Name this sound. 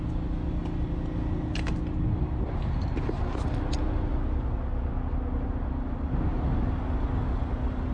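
engine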